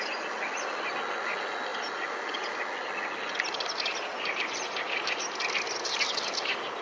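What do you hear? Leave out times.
Small birds chirping and twittering over a steady background hiss.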